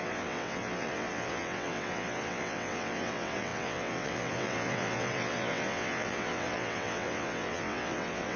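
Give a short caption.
Heavy rain pouring steadily onto a wet paved road.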